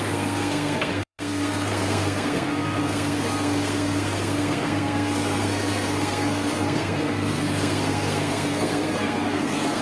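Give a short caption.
Heavy shotcrete machinery running steadily, a constant engine drone with a low hum.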